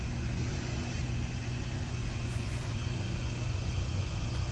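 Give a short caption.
A steady low hum under an even background hiss, unchanging throughout, like a running machine or distant traffic heard outdoors.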